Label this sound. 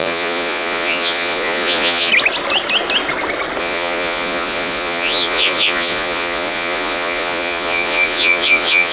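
stream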